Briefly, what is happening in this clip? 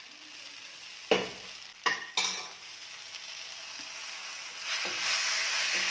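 A metal spoon knocks and scrapes several times as cooked chickpeas, yam and raw banana are scraped into a kadai of roasted coconut.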